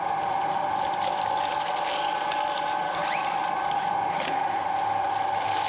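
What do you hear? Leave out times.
Twin-shaft shredder running with a steady, high gear-and-motor whine while its cutter blades crack and tear coconut shells and husk, with scattered short cracks over the drone.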